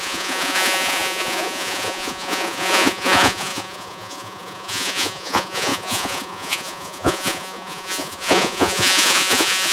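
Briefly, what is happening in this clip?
A cardboard shipping box being cut open with a knife and handled, with scattered knocks, scrapes and tearing of cardboard and tape.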